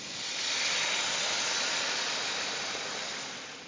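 Coconut milk sizzling as it is poured into hot oil and fried chilli-shallot spice paste in a pan: a steady hiss that swells over the first second and dies away near the end.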